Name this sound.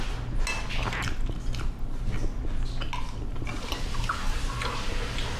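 cutlery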